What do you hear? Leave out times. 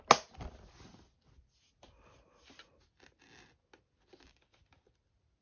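Handling of a plastic DVD case and its paper insert: rustling and plastic clatter.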